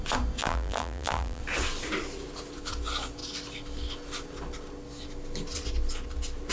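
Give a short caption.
Hands working small leather pieces and tools: scattered light clicks, taps and rubbing.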